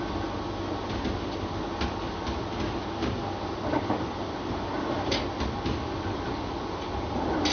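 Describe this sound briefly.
Tobu 6050 series electric train, a resistor-controlled motor car with TM-63B traction motors, running at speed, heard from inside the cab. There is a steady rumble of wheels and running gear, with frequent clicks of the wheels over rail joints and a faint steady whine.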